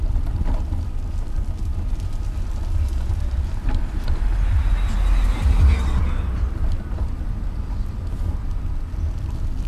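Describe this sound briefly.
Invacare TDX SP power wheelchair driving along an asphalt road: a steady low rumble from the wheels and the chair-mounted camera shaking, with a faint steady whine and a few small knocks.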